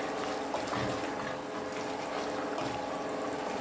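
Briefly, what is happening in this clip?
Wooden spatula stirring thick okra and pumpkin-leaf soup in a stainless steel pot: wet sloshing of the vegetables and liquid, with a few light taps of the spatula against the pot, over a steady faint hum.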